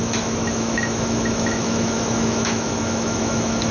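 Steady hum and hiss of a running Oxford Plasmalab 800 Plus PECVD system, its vacuum pumps and chiller, with one constant low tone, while the plasma process runs. Two faint clicks, one shortly after the start and one near three seconds in.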